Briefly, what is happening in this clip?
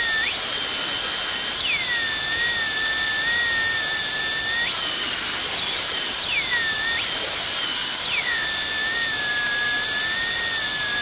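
Circular saw running as a homemade table saw, ripping strips off a wooden block against the fence.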